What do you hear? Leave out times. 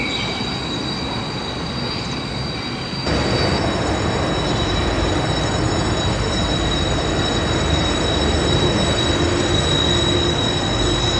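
Freight train of small tank wagons rolling slowly through a rail yard, its wheels squealing in several steady high tones over a low rolling rumble.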